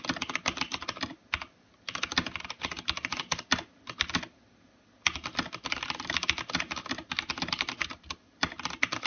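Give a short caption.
Fast typing on a Durgod Taurus K320 mechanical keyboard with Cherry MX Brown switches: a dense run of key clacks with a few short pauses, recorded through a phone's built-in microphone.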